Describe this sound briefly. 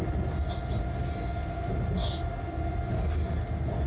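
Locomotive running light, heard from inside the cab: a steady low rumble with a constant whine over it, and a few short clicks as the wheels pass over points.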